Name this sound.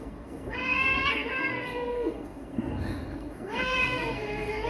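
cat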